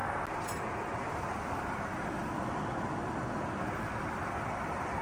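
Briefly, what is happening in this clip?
Steady cabin noise of an Airbus A380 in flight: an even, low rushing sound with no breaks.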